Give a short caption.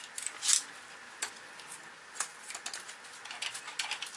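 Steel bar clamps and iron wagon fittings being handled and tightened.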